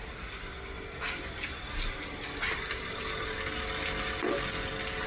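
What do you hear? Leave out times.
Thin coconut milk heating in a metal pan toward the boil.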